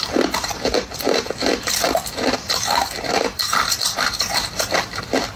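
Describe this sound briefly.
Ice being crunched between the teeth, close to the microphone: crushed ice first.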